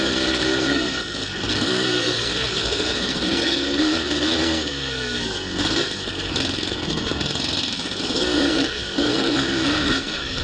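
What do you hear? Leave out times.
Twinshock classic motocross bike's engine revving up and falling back over and over as it is raced round a dirt track, heard from on the bike.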